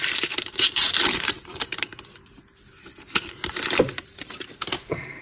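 A foil trading-card pack wrapper being torn open and crinkled for about the first second and a half, then a few light clicks and rustles as the cards are handled.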